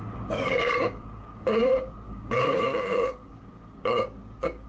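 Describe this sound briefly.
A woman belching again and again.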